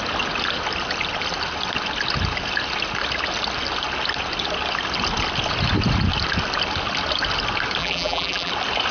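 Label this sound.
water trickle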